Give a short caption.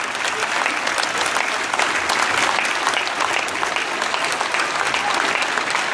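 A large audience applauding steadily, a dense even clapping. The last chord of the orchestra and choir breaks off just as it begins.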